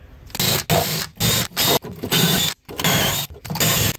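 Cordless drill spinning a wire-wheel brush against a rusty fuel-line fitting on the fuel tank to scrub off rust and dirt, run in a series of short trigger bursts with brief pauses between them.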